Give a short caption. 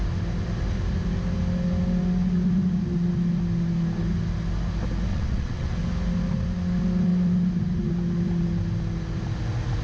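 Ferrari 458 Italia's V8 engine cruising at highway speed, heard from inside the cabin over steady road and tyre rumble.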